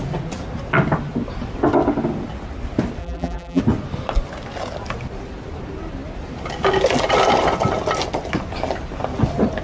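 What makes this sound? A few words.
meat splashing into water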